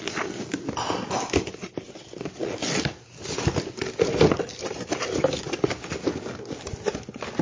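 Cardboard toy packaging being torn open by hand, with plastic crinkling: irregular tearing, rustling and crackling.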